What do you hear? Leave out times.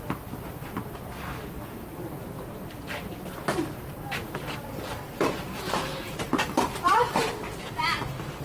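Tennis balls struck by rackets and bouncing on a clay court during serves and rallies.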